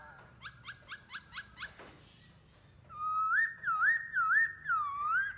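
Black-throated laughingthrush (poksay Hongkong) singing: a quick run of about six short, rising whistled notes, then, after a brief pause, a loud whistled phrase that swoops up and down four or five times.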